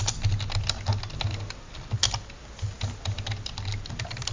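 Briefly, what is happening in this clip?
Computer keyboard being typed on in quick runs of keystrokes.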